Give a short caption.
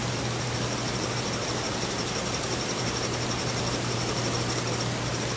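Pencil scratching on sketchpad paper in quick back-and-forth shading strokes, over a steady low hum.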